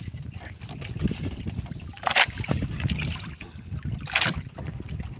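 Water slapping and splashing around a small wooden fishing boat at sea, with wind rumbling on the microphone; a few sharp splashes stand out, the loudest about two and a half and four and a half seconds in.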